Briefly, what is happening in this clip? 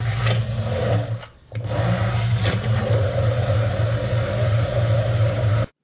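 Handheld electric wand (immersion) blender running in a crock pot of melting lard, coconut oil and wax for hot-process soap, with a steady motor hum.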